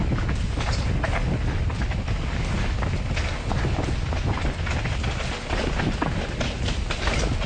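Mountain bike ridden over rough trail: wind buffeting the camera microphone as a steady low rumble, with the bike rattling and clattering in many irregular knocks and clicks.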